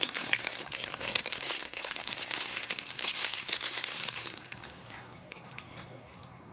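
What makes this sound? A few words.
plastic wrapper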